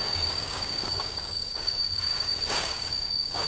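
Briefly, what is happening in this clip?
An insect droning at one steady high pitch throughout, with dry leaves rustling and crunching in short strokes as armfuls of fallen leaves are gathered and tossed onto a pile.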